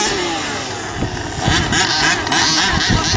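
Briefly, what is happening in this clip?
Small 29–30cc two-stroke petrol engines of HPI Baja RC buggies buzzing at high revs, their pitch wavering.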